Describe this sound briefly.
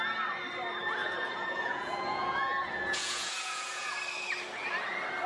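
Riders on a Huss Top Spin screaming as the gondola swings and flips, many voices overlapping in long screams that slide up and down.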